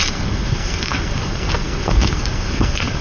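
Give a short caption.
Red deer moving about in a mud wallow: irregular soft crackles and snaps.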